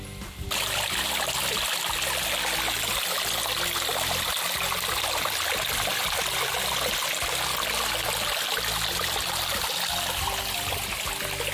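Shallow stream water running in a thin sheet over a flat rock bed: a steady rushing trickle that comes in loudly about half a second in.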